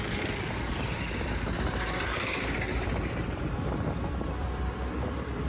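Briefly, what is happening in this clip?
Riding noise from a moving scooter: wind on the microphone over the low rumble of the road and traffic.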